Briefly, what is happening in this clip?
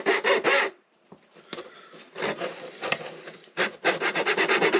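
Razor saw cutting through thin wood with quick back-and-forth strokes, in two runs.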